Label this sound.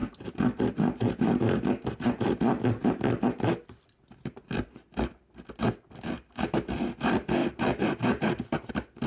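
hand saw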